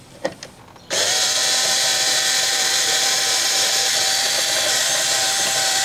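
Ryobi 4V cordless screwdriver running on its slow 200 RPM setting, backing out a number-plate screw: a steady motor whine with a constant tone and gear buzz, starting about a second in after a couple of light clicks.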